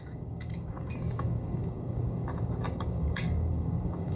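Scattered light clicks and taps of metal hand tools against the plastic casing and circuit board of a lithium battery pack as the board is pried out, over a low steady hum.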